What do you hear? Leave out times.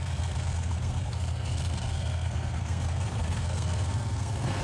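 Drag-racing car engine running loudly and steadily at the starting line, a deep continuous noise with no break.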